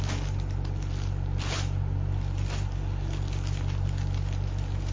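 Clear plastic packaging crinkling and rustling as a folded fabric sofa cover is pulled out of its bag, with one louder crinkle a little under two seconds in. A steady low hum runs underneath.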